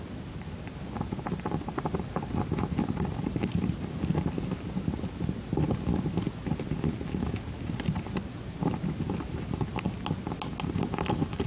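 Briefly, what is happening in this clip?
Dwarf hamster gnawing a shelled peanut close to the microphone: quick, irregular crunching clicks that come in clusters, over a low rustle.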